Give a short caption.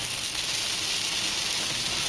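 Steady hiss of tyres on a rain-soaked freeway and rain on the car, heard from inside the cabin over a low, steady engine and road hum.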